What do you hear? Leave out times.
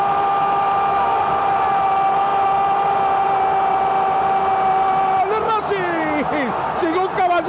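A football commentator's drawn-out goal cry, "gol" held on one high note, celebrating a goal just scored.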